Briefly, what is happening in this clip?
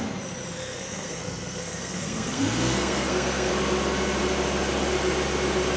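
Forklift engine running.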